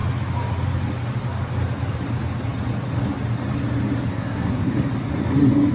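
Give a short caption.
Talsa spiral dough mixer running, its motor humming steadily as the spiral hook kneads dough in the bowl.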